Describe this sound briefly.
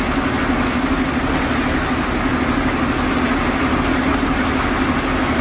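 JCB Fastrac tractor's diesel engine idling steadily.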